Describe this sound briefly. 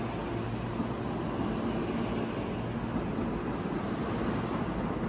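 A New York City subway train standing at the platform, its equipment humming steadily.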